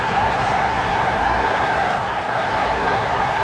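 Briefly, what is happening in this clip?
Football stadium crowd cheering a goal.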